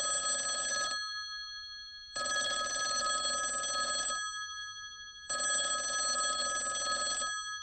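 Mobile phone ringing for an incoming call: three rings about three seconds apart, each fading away, and the ringing cuts off suddenly just before the end.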